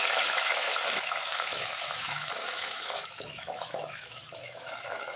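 Shallots and fresh curry leaves sizzling in hot oil in a clay pot, loud at first and dying down over a few seconds. About three seconds in, a wooden spatula stirs them with a few light scrapes.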